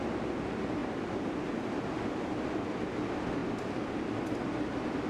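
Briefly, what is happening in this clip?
Bombardier R62A subway train standing in the station with its equipment running in a loud, steady drone.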